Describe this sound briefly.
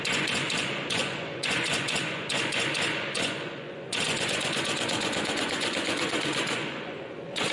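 Robot-mounted industrial stapler firing staples into the wooden slats of acoustic wall panels.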